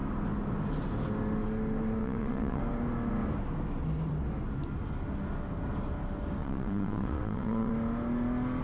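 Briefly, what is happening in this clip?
BMW M2 CS Racing car's twin-turbo straight-six pulling hard at speed, heard from inside the stripped race cabin with loud road and wind noise. The engine pitch climbs steadily in each gear and drops sharply at each upshift, a few times over.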